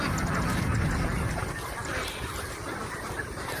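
A flock of native Philippine ducks (itik) quacking in the background, with wind rumbling on the microphone.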